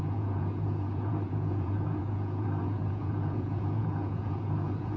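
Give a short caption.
Bauknecht WAP9988 front-loading washing machine's drum motor running steadily, tumbling a wet, sudsy load of laundry during the wash phase: a steady low hum with the swish of the load.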